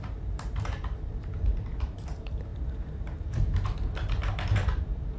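Computer keyboard typing, quiet, in short scattered bursts of keystrokes as code is edited.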